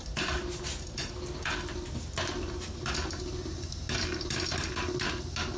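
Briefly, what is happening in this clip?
Popcorn kernels popping in a covered pot on a gas stove.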